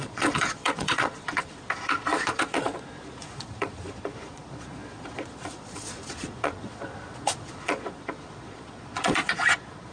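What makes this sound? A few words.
power tool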